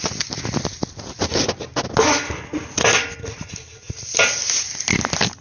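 Footsteps crunching on dry ground, with irregular rustling and a few louder crunches.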